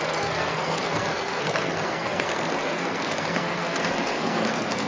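Lionel O-gauge freight train rolling past on three-rail track: a steady, dense rattle of many cars' wheels running over the metal rails.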